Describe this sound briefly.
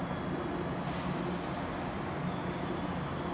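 A 413 series electric train creeping into the platform, its motors and wheels giving a steady running hum.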